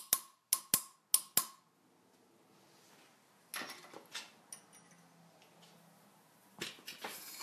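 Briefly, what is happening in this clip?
Small hammer tapping a chasing tool against a hammered metal vase on a steel stake, making sharp ringing metallic taps.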